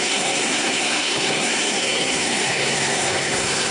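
Electric hand mixer running steadily, its twin beaters whirring through thin royal icing in a bowl.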